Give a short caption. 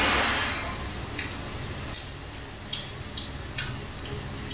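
Chicken and chilies simmering in a wok over a small gas flame.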